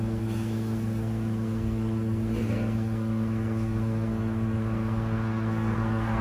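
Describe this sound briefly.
A steady, low mechanical hum with a constant pitch.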